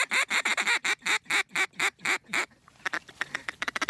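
Hand-blown waterfowl call worked hard at close range: a string of about a dozen loud, evenly spaced calling notes, about five a second, then quicker, softer chatter for the last second or so, calling to diving ducks coming in.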